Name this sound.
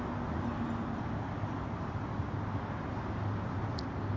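background hum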